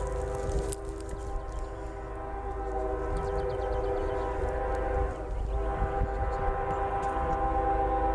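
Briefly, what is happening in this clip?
Air horn of the approaching CSX ES40DC diesel locomotive blowing a chord.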